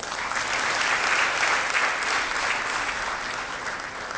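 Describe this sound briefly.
Audience applauding in two rounds.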